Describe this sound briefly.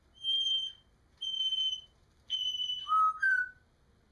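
African grey parrot whistling.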